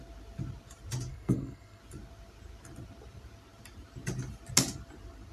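Computer keyboard keys being typed while editing code, about seven scattered clicks with pauses between, the loudest about four and a half seconds in.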